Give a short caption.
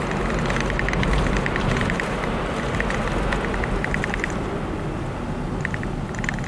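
Car driving along a road, heard from on board: a steady engine and tyre rumble with many light rattling clicks.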